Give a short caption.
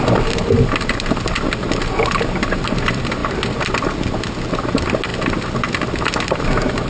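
Underwater ambience heard through a diving camera: a low hiss with scattered sharp clicks and crackles all through, and a few muffled low rumbles.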